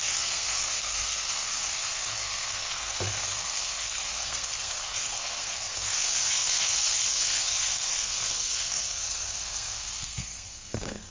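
Onion, garlic, ginger and green chilli paste sizzling in hot oil just after being added to the pan: a steady hiss that swells about five and a half seconds in and dies down over the last few seconds. A couple of light clicks near the end.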